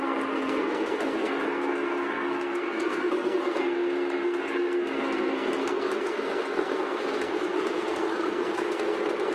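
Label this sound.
model train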